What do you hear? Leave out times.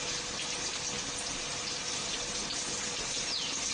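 Stuffed bitter gourds sizzling gently in oil in an iron kadhai, with a slotted steel spatula clicking and scraping against the pan as they are turned.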